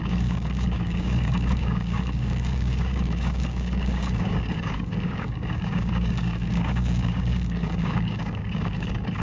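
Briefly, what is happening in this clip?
Polaris Ranger side-by-side's engine running steadily as it drives along a rough dirt trail, a low hum that rises and falls only a little.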